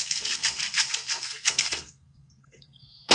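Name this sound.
knife cutting fish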